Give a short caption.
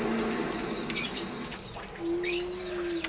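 King cobra growling.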